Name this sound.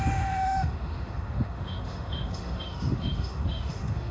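rooster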